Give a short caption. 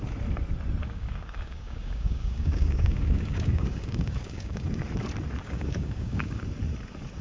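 Wind buffeting the microphone of a mountain bike moving at speed, over the rumble of knobby tyres rolling on a dirt trail, with scattered small clicks and rattles from the bike going over bumps and rocks.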